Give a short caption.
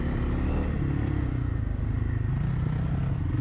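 A 2020 Kawasaki KLX300R dirt bike's single-cylinder four-stroke engine running under way, its revs rising and falling.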